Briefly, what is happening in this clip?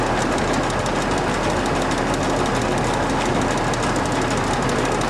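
LeBlond 1610 Servo Shift heavy-duty engine lathe running under power, its 20 HP motor drive and geared headstock and feed giving a steady, dense mechanical running noise with a low hum.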